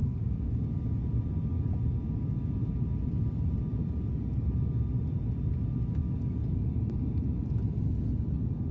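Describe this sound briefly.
Steady low roar of an airliner cabin in flight, engine and airflow noise heard at a window seat, with a faint steady whine over it.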